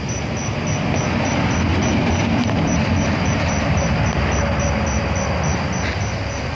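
A cricket chirping in a steady, even rhythm of short high pulses, over faint rustling from hands handling seedlings.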